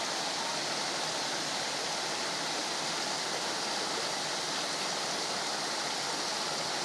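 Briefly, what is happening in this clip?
Water rushing steadily over a low weir, one continuous even splash.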